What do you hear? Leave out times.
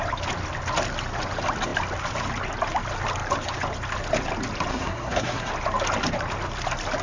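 Water trickling and gurgling close beside a boat, an unbroken run of small irregular splashes and drips over a low steady hum.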